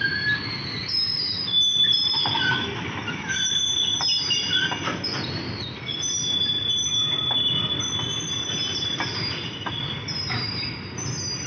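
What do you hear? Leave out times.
Freight train of covered goods wagons rolling past, its steel wheels rumbling and clicking over the rail joints with many short squeals at several pitches.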